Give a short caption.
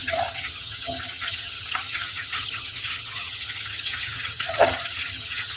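Hot oil sizzling and crackling in an unglazed clay pot as sliced okra and onions fry in it.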